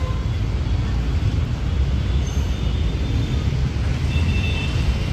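Steady low rumble of distant road traffic, with faint high-pitched tones twice in the middle.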